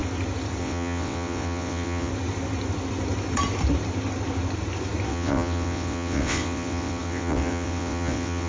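Lentil fritters frying in shallow oil in a pan, a steady sizzle. A steel slotted spoon clinks sharply four times as they are lifted out, the loudest clink about five seconds in.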